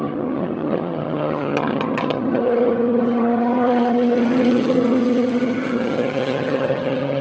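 Super Formula racing car's turbocharged 2.0-litre four-cylinder engine running through a corner. Its note falls over the first couple of seconds, with a few sharp cracks about two seconds in, then holds and rises slowly before dropping away near the end.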